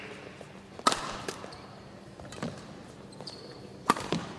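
Badminton rally: rackets hitting the shuttlecock in sharp cracks, two loud hits about three seconds apart with fainter hits between, and brief high squeaks of shoes on the court floor.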